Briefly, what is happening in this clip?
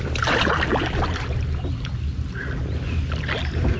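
Water lapping and small splashes around a kayak riding a fast current, over a steady low rumble.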